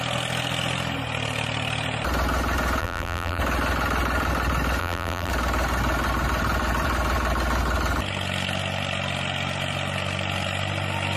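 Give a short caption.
An engine running steadily at an even pitch.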